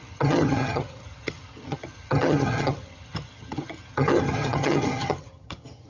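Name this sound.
paper punch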